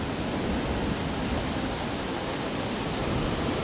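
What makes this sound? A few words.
floodwater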